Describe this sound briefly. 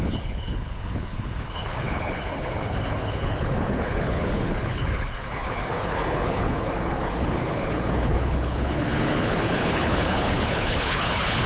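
Freight train running past: a continuous heavy rumble of the diesel locomotive and its wagons, with thin high squeals from the wheels on the rails.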